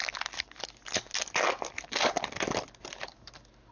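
Foil wrapper of a Panini Elite Extra Edition baseball card pack being torn open and crinkled by hand. It makes a run of irregular crackling rips and rustles for about three seconds, then stops.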